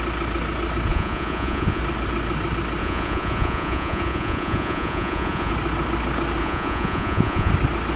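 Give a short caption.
Belgian level-crossing warning bells ringing without pause while the barriers are down, the signal that a train is approaching, over the idling engines of waiting cars.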